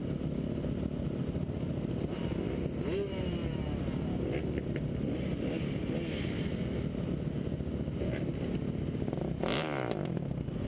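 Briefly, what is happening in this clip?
Several dirt bike engines running at a motocross start line, a steady dense rumble.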